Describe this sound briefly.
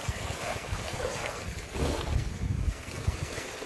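Small wind-driven waves lapping and sloshing against a rocky lakeshore.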